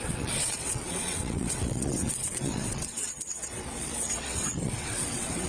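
Rubbing and knocking of clothing against a body-worn camera's microphone as the officer moves. From about halfway in, a vehicle engine idles with a steady low hum underneath.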